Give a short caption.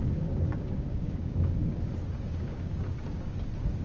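A rainstorm heard from indoors: a steady low rumble with faint scattered ticks of rain.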